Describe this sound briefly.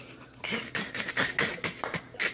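Sharp clicks of a putter striking golf balls and balls knocking together on an indoor putting mat.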